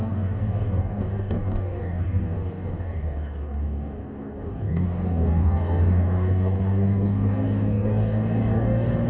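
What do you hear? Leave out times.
Honda GL1800 Goldwing's flat-six engine running under way, heard from the rider's helmet; the engine note climbs slowly under throttle and drops back briefly a few times.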